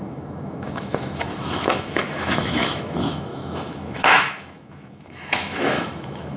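A paperback book being handled and its pages turned: paper rustling with small clicks, a single sharp knock a little over four seconds in, then another short rustle.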